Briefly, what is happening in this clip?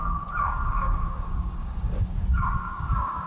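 Calls from animals, several at a time in three bouts, over a low rumble on the microphone.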